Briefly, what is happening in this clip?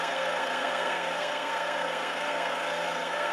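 25 mm APMT 1003 indexable carbide-insert end mill cutting steel on a CNC mill, a steady whine of spindle and cutting, taking a 1 mm deep cut at 125 mm per minute.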